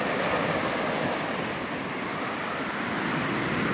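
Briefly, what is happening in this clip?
Ocean surf washing onto the beach in a steady rush.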